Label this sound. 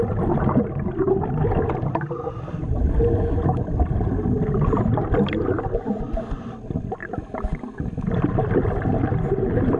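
diver bubbles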